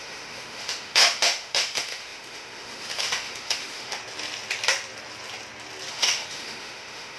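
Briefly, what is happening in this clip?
Clear plastic bag crinkling and rustling in irregular bursts as it is handled and opened.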